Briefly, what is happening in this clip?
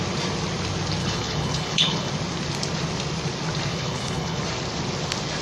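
Battered banana slices deep-frying in hot oil in a steel wok: steady sizzling and bubbling, with scattered sharp pops and crackles of spitting oil.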